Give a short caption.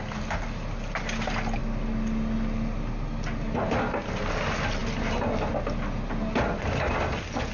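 Volvo EC380 excavator's diesel engine running steadily under hydraulic load while its steel bucket scrapes and pries against slate slabs.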